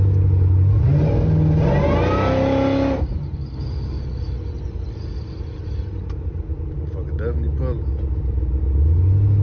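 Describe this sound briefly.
Supercharged Chevy C10 pickup's engine heard from inside the cab while driving.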